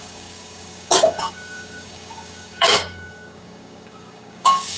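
Two short, sharp noises about two seconds apart, then, after a gap of silence, the faint steady sizzle of vegetables frying in a kadai near the end.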